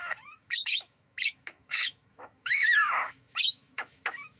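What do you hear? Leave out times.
Javan myna calling nonstop: a fast, unbroken run of harsh squawks, clicks and whistled notes.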